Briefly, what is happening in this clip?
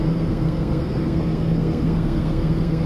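Bombardier R179 subway train standing in the station with its doors open, giving a steady, unchanging hum with a few low tones.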